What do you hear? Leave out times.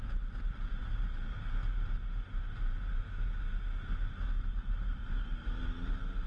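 Triumph Tiger Explorer XC's three-cylinder engine running under way through steady wind rush on the microphone.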